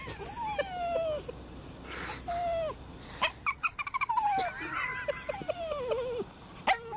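Toy poodle whining in a run of high squeaky cries and falling whistle-like glides, a dolphin-like chatter, broken by a couple of short sharp yelps, the loudest about six and a half seconds in. It is the frightened whine of a dog that is afraid of ducks.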